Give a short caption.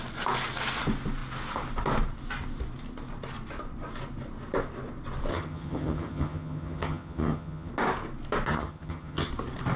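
Hands unwrapping and opening a trading card box: plastic wrapper crinkling and tearing amid handling noise.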